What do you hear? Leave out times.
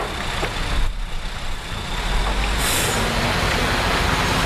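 Heavy earthmoving machinery, a bulldozer and dump trucks, running steadily under load.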